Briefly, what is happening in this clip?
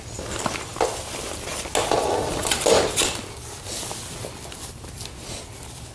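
Reflective reflector fabric rustling and crinkling as metal frame poles are fed through its sleeves, with scattered light clicks and knocks of the poles.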